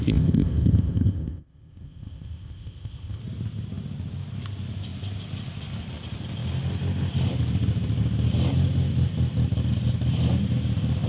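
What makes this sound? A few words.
car engine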